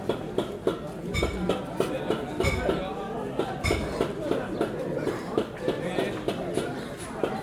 Rue seffarine, Fès, Marokko - Coppersmiths
Stereo Recording of the "place seffarine" wich has been the production side of coppersmiths for hundreds of years and they are still there today.